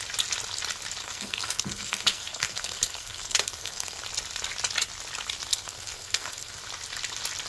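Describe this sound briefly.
Kavurma and eggs frying in a pan on a wood stove: a steady sizzle with many small crackling pops of spitting fat.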